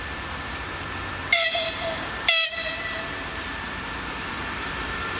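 TEP70BS diesel passenger locomotive horn giving two short blasts about a second apart, a little under one and a half seconds in. Under the blasts runs the steady low rumble of the diesel engines.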